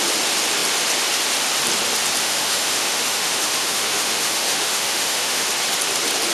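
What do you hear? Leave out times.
Steady rain falling, an even hiss.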